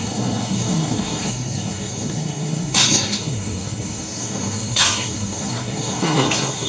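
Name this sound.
metal clink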